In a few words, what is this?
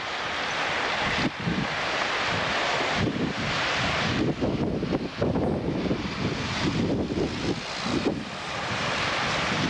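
wind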